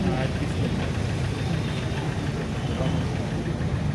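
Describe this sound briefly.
SUV engine idling steadily under the chatter of a small crowd, with a few sharp thumps.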